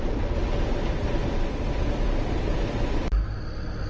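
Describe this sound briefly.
Farm machinery running, heard from inside the cab.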